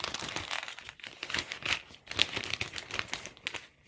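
Clear plastic bag crinkling as it is handled by hand, a busy irregular crackle and rustle.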